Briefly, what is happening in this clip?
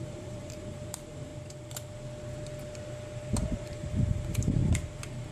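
Small scattered clicks and taps of a precision screwdriver and fingers on the metal shield plate of an iPhone 6 Plus display as its tiny side screws are driven in, with a few dull handling bumps. A steady background hum runs underneath.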